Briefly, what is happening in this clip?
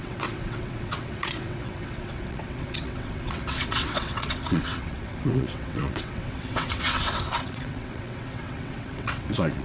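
A person eating fries: chewing and mouth noises.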